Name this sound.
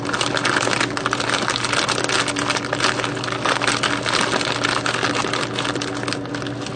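plastic bag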